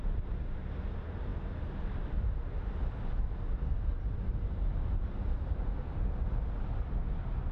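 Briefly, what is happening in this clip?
Steady rumble of city street traffic: cars, buses and trams crossing a bridge.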